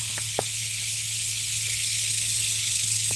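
Sharp taps of a small hammer-like tool against chalky rock while chipping pyrite loose: two clear taps about half a second in and a couple of fainter ones near the end. Under them runs a steady high hiss.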